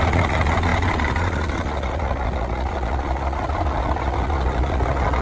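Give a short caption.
Diesel engine of a 2007 Freightliner Century semi tractor idling steadily. It grows louder and quieter as the microphone moves from the open engine bay around to the back of the cab.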